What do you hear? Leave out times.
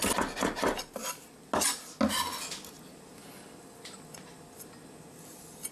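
Chef's knife rapidly chopping a garlic clove on a wooden cutting board.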